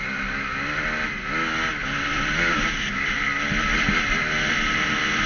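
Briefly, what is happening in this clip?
Honda CRF250R's single-cylinder four-stroke engine revving up and down in short bursts, with scattered knocks and clatter.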